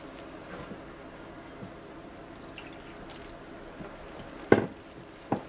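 Wire whisk beating gram flour and water into a thin batter in a glass bowl: soft wet squishing and light taps, with two sharp clinks of the whisk against the bowl near the end.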